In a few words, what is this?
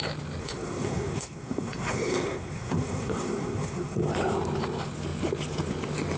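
honing guide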